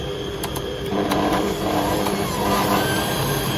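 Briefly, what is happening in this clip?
A 1000-watt Bosch stand mixer's motor running with a steady whine as it kneads sourdough dough at medium-high speed.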